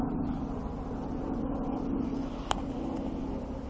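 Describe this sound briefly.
Steady low background rumble, with two sharp clicks.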